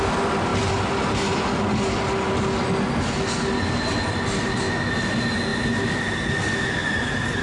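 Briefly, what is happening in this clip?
Railway passenger coaches rolling slowly past along a station platform as the train comes in.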